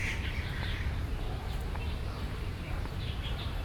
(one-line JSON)
{"title": "Zhongshan Park, 羅東鎮集祥里 - Walking through the park", "date": "2014-07-27 10:50:00", "description": "Walking through the park, Traffic Sound, Birdsong sounds\nSony PCM D50+ Soundman OKM II", "latitude": "24.68", "longitude": "121.77", "altitude": "12", "timezone": "Asia/Taipei"}